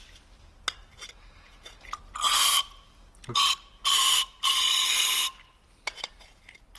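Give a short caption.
Aerosol brake cleaner sprayed in repeated hissing bursts into the oil passages of a BMW S54 VANOS valve body to flush out debris.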